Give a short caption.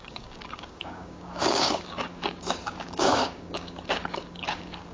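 Close-miked eating sounds: a person slurping spicy noodles and broth several times, with steady wet chewing in between.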